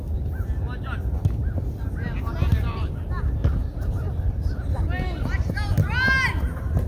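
Youth soccer players and coaches shouting and calling across an outdoor field, with several sharp thuds of the soccer ball being kicked, the loudest about six seconds in. A steady low rumble runs underneath.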